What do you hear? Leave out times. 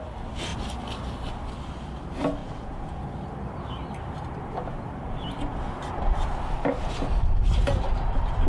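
Scattered light clicks and knocks of a hand working the throttle linkage on a tiller's small engine carburetor.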